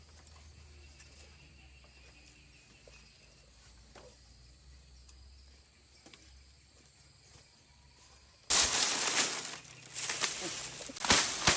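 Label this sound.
palm leaves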